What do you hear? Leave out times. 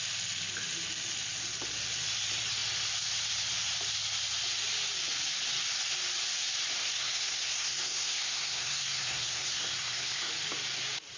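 Green ground masala paste sizzling in hot oil in a nonstick frying pan as it is stirred with a spatula, a steady hiss with faint scrapes.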